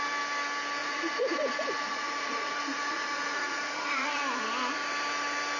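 Handheld hair dryer running steadily: a constant high whine over a hiss of rushing air, close to the microphone.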